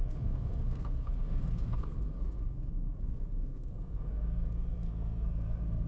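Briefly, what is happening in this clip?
Ford Ranger 2.2 four-cylinder turbodiesel running at low speed, heard from inside the cab, with a steady low drone and tyre rumble from the rutted dirt track.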